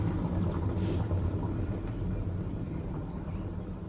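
Steady low rushing of a stone fountain's running water, with no single event standing out.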